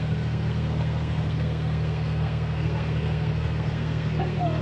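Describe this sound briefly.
A bus engine running steadily with a constant low drone, heard from on board as the bus moves slowly through a traffic jam.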